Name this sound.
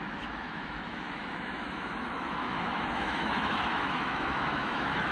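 vehicle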